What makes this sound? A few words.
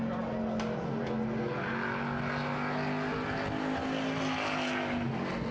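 race car engine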